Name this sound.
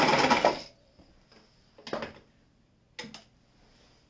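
sewing machine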